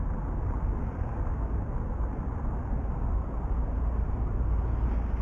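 Steady road traffic on a busy city avenue: an even rumble and hiss of passing cars and buses.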